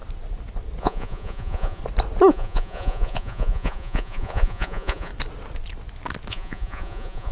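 Close-miked chewing of a chocolate-coated O'yes strawberry cheesecake snack cake: soft, irregular wet mouth clicks and smacks, with one short hum from the eater about two and a half seconds in.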